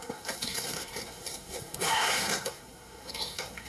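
Light clicks and knocks of hands handling a rice cooker's opened base and metal parts, with a louder scraping, rustling burst about two seconds in.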